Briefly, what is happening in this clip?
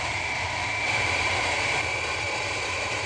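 Ilyushin IL-62's four rear-mounted jet engines running at taxi power: a loud, steady whine over a rushing roar.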